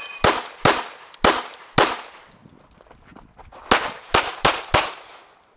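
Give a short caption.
Glock 17 9mm pistol fired rapidly through a stage, many shots mostly in quick pairs.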